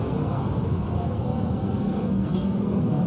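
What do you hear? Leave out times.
Motorcycle riding in slow traffic on a wet road: steady engine and wind noise. Faintly behind it, a call to prayer (adhan) sung over a mosque loudspeaker, with long held notes.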